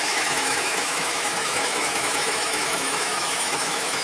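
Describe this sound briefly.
Horizontal band sawmill driven by a 4 HP electric motor, running with its band blade sawing lengthwise through the clamped logs. The noise is steady and even, with no pauses.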